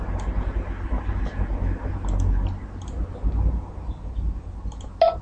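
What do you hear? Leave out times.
Scattered computer-mouse clicks over a steady low hum.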